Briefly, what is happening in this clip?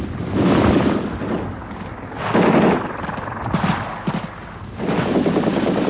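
Bursts of automatic gunfire, several long loud stretches with brief lulls between them.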